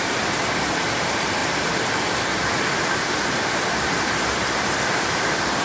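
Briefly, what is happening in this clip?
Heavy rain pouring down in a steady, even hiss: a downpour.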